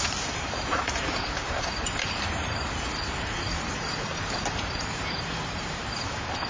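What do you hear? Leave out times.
Steady open-air noise with low wind rumble, broken by two sharp smacks of a baseball striking a leather glove.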